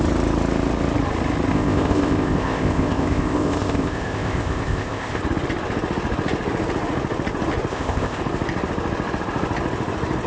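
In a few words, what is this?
mini bike engine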